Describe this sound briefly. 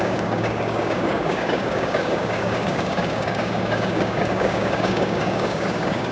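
2TE116 twin-section diesel locomotive pulling a long train of tank cars. Its V16 diesel engines give a steady low drone under the rumble and clatter of the wagons' wheels on the rails, growing slightly louder.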